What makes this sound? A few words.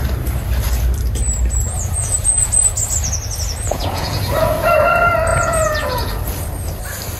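rooster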